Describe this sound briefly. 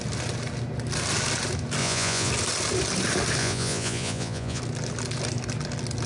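Plastic flower-wrapping sleeve crinkling and rustling in bursts as a bouquet is handled, over a steady low hum.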